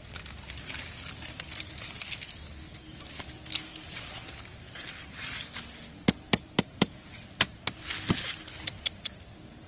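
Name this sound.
hammer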